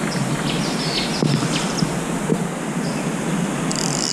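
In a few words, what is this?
fly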